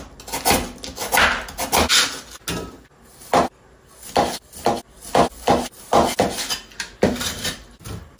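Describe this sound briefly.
Kitchen work while cooking: dishes, cutlery and a wooden chopping board knocking and clinking in irregular clusters of sharp hits.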